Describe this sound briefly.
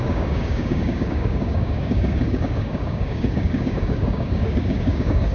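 Freight cars of an Ohio Central train rolling past, wheels clattering on the rails.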